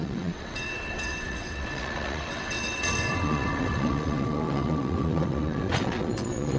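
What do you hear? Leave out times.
San Francisco cable car riding along its street tracks: a steady rumble and clatter.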